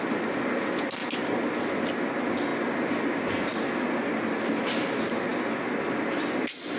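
Small clicks and rubbing from an STI Guardian 9mm 1911 pistol being handled and turned over in gloved hands, with a sharp click near the end, over a steady hiss.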